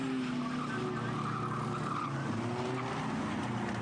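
Banger-racing cars' engines running hard on the track, with tyres skidding and a squeal of tyres on tarmac around the middle.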